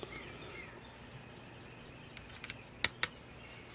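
Light clicks and taps of a powder dipper being tapped to trickle a flake or two of gunpowder onto a reloading scale's pan; a few faint ticks, then two sharper clicks about three seconds in, in otherwise near-quiet.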